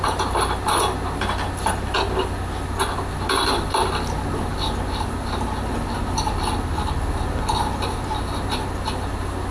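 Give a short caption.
Scattered light metallic clicks and clinks from nuts being run onto and tightened on the U-bolt clamp of a trailer winch mount.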